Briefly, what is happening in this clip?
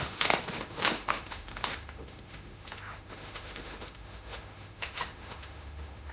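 Stiff sego gele headwrap fabric crinkling and rustling under the hands as it is pressed and tucked into place.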